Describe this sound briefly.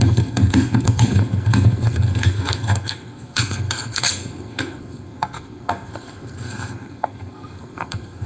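Irregular small clicks and ticks of a screwdriver working the screws out of a corded electric hair clipper's plastic housing, with the plastic case being handled and pulled apart.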